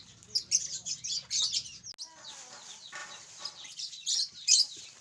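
Caged lovebirds chattering in many quick, high-pitched chirps, with some lower calls in the middle.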